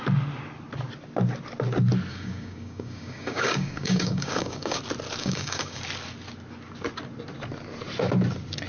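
Cardboard Upper Deck Black Diamond hockey card boxes being handled on a table: scattered light knocks and taps, with some crinkling, as a box is picked up and opened. The loudest knocks come about four seconds in and again near the end.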